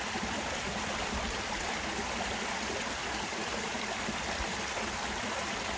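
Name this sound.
stream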